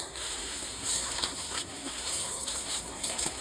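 Garden hose spray nozzle on its shower setting running steadily, the spray splashing on a German Shepherd's open mouth as it bites at the water.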